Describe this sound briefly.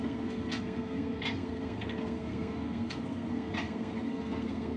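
1958-built class E10 electric locomotive running through station trackwork, heard from the cab: steady running noise with a hum from the traction equipment and wheels clicking over rail joints and points at irregular intervals.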